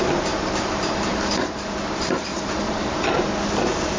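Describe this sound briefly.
A kitchen knife knocking on a wooden cutting board as button mushrooms are quartered: about half a dozen sharp chops at irregular intervals.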